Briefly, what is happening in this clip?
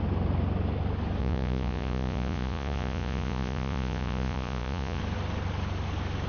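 Toyota Hilux Surf engine idling steadily, under the even rush of a stream pouring over rocks.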